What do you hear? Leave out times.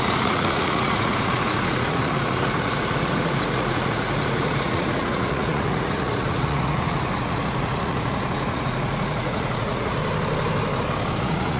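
Scania R450 truck's diesel engine, a 13-litre inline six, idling steadily.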